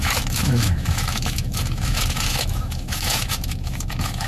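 Plastic wrapping being torn and crinkled off a product box by hand, in irregular rips and crackles.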